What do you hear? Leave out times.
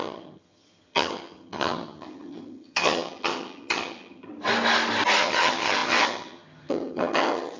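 Steel box-section tubes and bar knocking and clattering against each other and the workbench as they are handled and fitted. Between the knocks come stretches of steady hiss.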